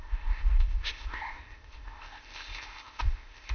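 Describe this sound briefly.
Water sloshing and splashing with a person's steps through a shallow pool in a sandstone slot canyon.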